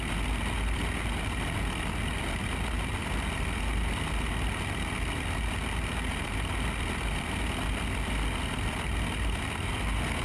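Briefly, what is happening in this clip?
Piper Archer III's four-cylinder Lycoming engine and propeller running steadily in flight, with rushing wind noise.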